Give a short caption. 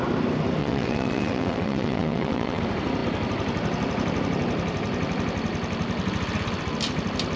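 Honda CT125 Hunter Cub's single-cylinder engine running.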